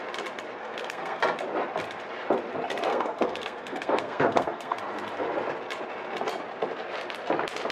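Coffee beans crackling late in a dark roast in a West Bend Stir Crazy popper under a turbo convection oven: rapid, irregular snaps over a steady rushing background, with a few louder knocks about halfway through.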